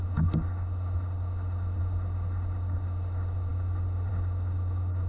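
Steady low electrical mains hum with faint steady tones above it. A short, louder two-part sound breaks in about half a second in.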